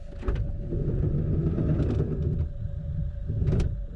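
Camper van's sliding side door pulled open: it rumbles along its runner for about two seconds and ends with a loud clunk near the end as it reaches the stop.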